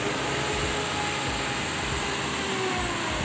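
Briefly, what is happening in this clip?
Mitsubishi Fuso 10-wheeler truck's diesel engine idling.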